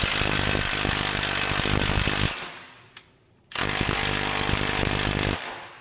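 Impact wrench hammering in long bursts on a seized, heated track roller bolt of a crawler dozer: one burst running until almost 2.5 seconds in, a short pause, a second burst of about two seconds, and a third starting at the very end.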